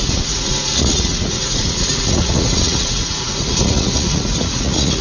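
Steady background rumble and hiss, with a few sharp clinks, the clearest about a second in, as the steel cylinder block and brass-shoed pistons of a hydraulic piston pump are handled.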